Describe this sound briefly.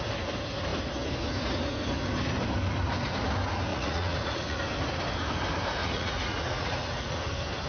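Intermodal freight train cars rolling past, with no locomotive among them: steel wheels rumbling on the rails and clicking over joints in a steady clatter.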